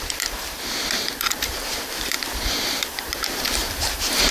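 Brass .357 Magnum cartridges clicking into the cylinder of a Smith & Wesson 586 revolver as they are stripped off a rubber speed strip: a string of light, irregularly spaced metallic clicks.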